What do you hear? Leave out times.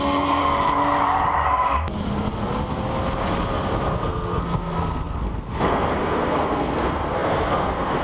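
BMW E36 M3's straight-six engine revving hard at full throttle while drifting, its pitch climbing and falling with the throttle, over a continuous hiss of sliding tyres squealing.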